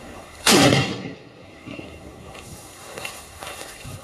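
Pyrostar Bomberos 2.0 firecracker going off once with a single loud, sharp bang under a second in, its echo dying away over about half a second.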